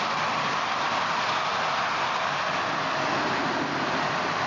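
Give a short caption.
Model train of Irish Rail Mk 4 coaches running past on the layout's track: a steady running noise of wheels on rail and motor.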